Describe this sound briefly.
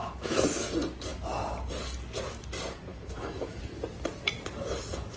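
Close-miked mukbang eating sounds: wet sucking and chewing as meat is pulled off a bone with the mouth, with irregular smacks and clicks, and boiled meat being torn apart by gloved hands.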